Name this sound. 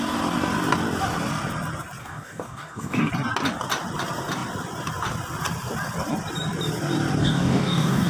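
engine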